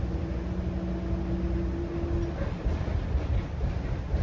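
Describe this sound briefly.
Optare Versa single-decker bus running on the road, heard from inside the passenger saloon: a steady low engine and drivetrain rumble with road noise.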